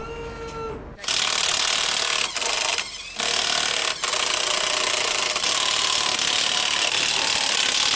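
Cordless impact wrench hammering at a trailer wheel's lug nuts to break them loose. It runs in one long stretch of about seven seconds with a couple of brief breaks, and comes after a short whir of the wrench spinning up and down.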